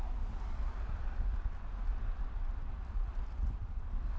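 Wind buffeting a camera microphone on a moving bicycle: a loud, unbroken low rumble with a steady rush of air over it.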